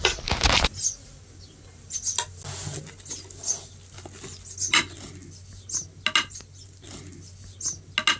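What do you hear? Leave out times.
Metal spoon clinking against a ceramic plate as it cuts into stuffed grape-leaf dolmas.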